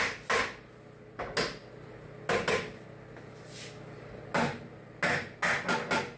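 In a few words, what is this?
drill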